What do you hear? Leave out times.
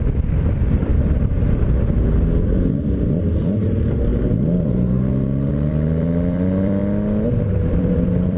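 Yamaha MT-09 Tracer's 847 cc inline three-cylinder engine running at highway speed, with wind rush over the helmet-mounted microphone.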